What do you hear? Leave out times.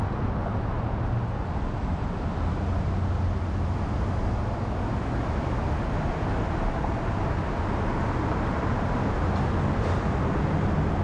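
Car driving on a city road.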